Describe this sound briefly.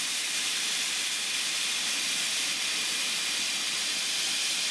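Narrow-gauge steam locomotive NG 123 standing with a steady hiss of steam.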